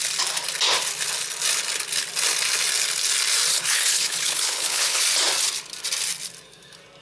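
Thin plastic bag crinkling and rustling under the hands as it is pulled to roll a stuffed grape leaf around its rice filling. Two louder swishes come about a second in and a little after five seconds. The rustling stops about six and a half seconds in.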